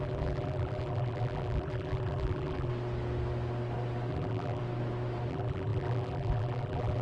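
Steady low machine hum with a few faint steady tones above it, like a small motor or appliance running. A single sharp click right at the start.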